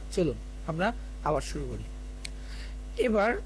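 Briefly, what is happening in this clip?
Steady low electrical mains hum running under the recording, broken by a few short voice sounds.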